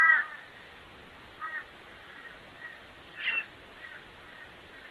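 Torresian crows calling: a series of short, harsh caws, the loudest about half a second in, others about one and a half and three and a half seconds in, with fainter calls between.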